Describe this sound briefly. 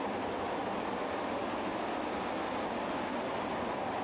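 RS-25 liquid-hydrogen/liquid-oxygen rocket engine firing on a test stand: a steady, unbroken rush of exhaust noise.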